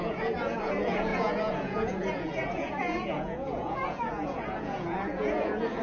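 Lively chatter: several people talking over one another at once, no single voice standing out.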